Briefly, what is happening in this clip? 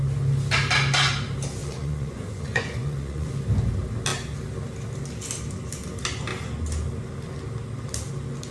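A wooden spatula and a plastic ladle scraping and knocking in a nonstick wok as pancit canton noodles are stirred into simmering broth.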